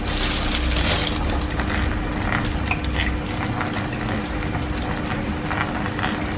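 Ground crab paste being pressed and stirred by a gloved hand in a fine metal mesh sieve sitting in crab liquid: soft, irregular squishing and sloshing.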